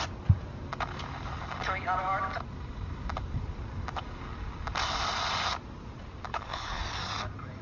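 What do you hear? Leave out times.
A Panasonic pocket radio modified as a Panabox spirit box, sweeping the FM band.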